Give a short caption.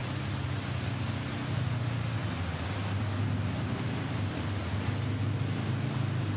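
ATV engines running steadily as the quads ride through shallow water, tyres churning up spray; a steady engine hum under the constant rush of splashing water, inside a concrete tunnel.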